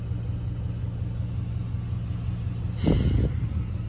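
Vehicle engine idling with a steady low hum, heard from inside the cab through an open window. A brief louder rush of noise cuts in about three seconds in.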